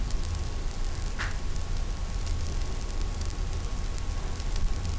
poznan, windy hill district, bathroom - soap bubbles crackle
sound of popping soap bubbles in the bathtub. also creaking of my slippers. and although the recording was made inside, sounds of cars and motorbikes can be heard through the air shafts...